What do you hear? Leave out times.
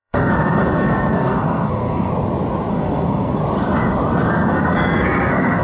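Covered hopper cars of a freight train rolling past at close range: a steady rumble of wheels on rail, broken by brief high-pitched wheel squeals about half a dozen times.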